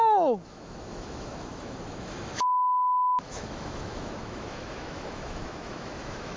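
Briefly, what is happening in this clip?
Surf washing at the water's edge.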